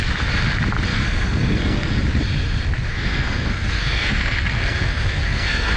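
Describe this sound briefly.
Wind rushing over the camera microphone while a mountain bike rides dry dirt singletrack. Under it, the tyres crunch over dirt and small rocks and the bike rattles.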